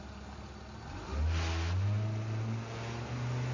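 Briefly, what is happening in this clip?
Suzuki DF70 four-stroke outboard motor running slowly.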